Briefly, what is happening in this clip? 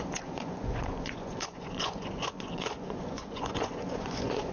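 Close-up mouth sounds of someone eating spicy Thai som tam salad: wet chewing with irregular crunches, crackles and lip smacks.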